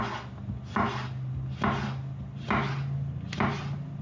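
Chef's knife chopping cucumber on a wooden cutting board: five even, sharp knocks about a second apart as the blade cuts through each slice and strikes the board.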